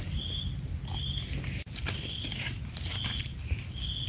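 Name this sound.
animal call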